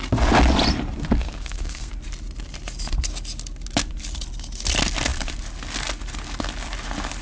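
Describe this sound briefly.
Hands crushing and crumbling gym chalk: a dense run of soft crunches and crackles as the powder and lumps are squeezed and rubbed, with a few louder crunches.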